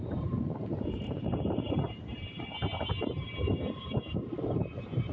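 Street traffic noise on a city road, a steady rumble of passing vehicles. A steady high-pitched tone sounds over it from about a second in until past the middle and returns briefly near the end.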